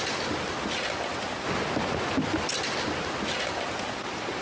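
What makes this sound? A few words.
ocean waves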